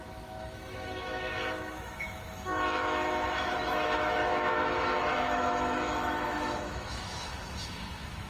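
Nathan K5HL five-chime air horn on a Union Pacific GE diesel locomotive sounding in several long blasts as the train approaches, loudest from about three to seven seconds in, with a short break near the end before it sounds again. A steady low rumble runs underneath.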